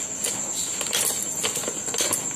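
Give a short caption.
Small steel bowl pressed and rubbed through cooked chana dal on a steel plate, clinking and tapping against the plate in irregular clicks as the dal is mashed.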